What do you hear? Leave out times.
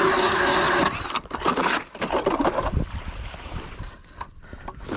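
Cordless drill spinning an ice auger through lake ice.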